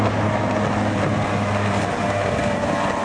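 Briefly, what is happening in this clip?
Racing jet boat's big-block engine running flat out, a loud steady drone held at high revs, with the hiss of the jet's spray.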